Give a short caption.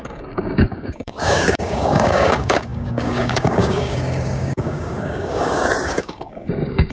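Skateboard on Alva 101A conical urethane wheels and Independent trucks rolling and carving on concrete.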